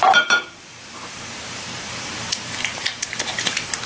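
A metal soup can being scraped out and tapped to empty the last of the cream of mushroom soup into a casserole dish: two loud knocks near the start, then a run of quick light clicks and taps over the last second and a half.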